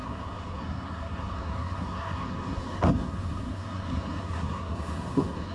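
A pickup truck's rear crew-cab door slammed shut about three seconds in, over a steady low rumble. A smaller knock and a sharp latch click come near the end.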